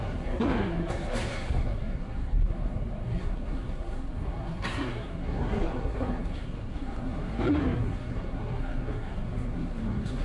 vienna airport west pier, security check area, announcements
Österreich, November 2011